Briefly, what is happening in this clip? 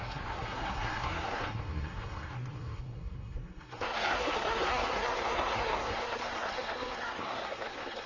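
Running, splashing water, like a pool's spillover or water feature.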